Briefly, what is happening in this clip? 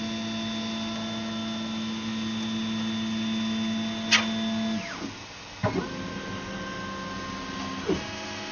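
3D printer running, its motors whining at several steady pitches that jump abruptly to new pitches a few times as the print head's moves change, as it lays down a breakaway support.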